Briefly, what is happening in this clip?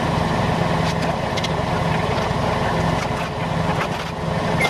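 Engine of a Genie GS-3369RT rough-terrain scissor lift running steadily while the platform is lowered.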